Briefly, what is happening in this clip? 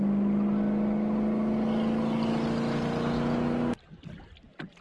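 A motor engine running steadily at one constant pitch, loud.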